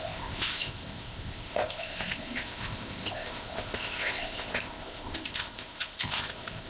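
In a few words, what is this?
spoon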